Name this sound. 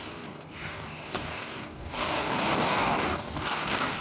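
skis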